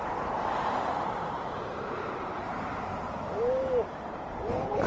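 Highway traffic noise: a steady rush of vehicles passing on the road beside the shoulder. About three and a half seconds in comes a short call that rises and falls, and near the end a sharp sound.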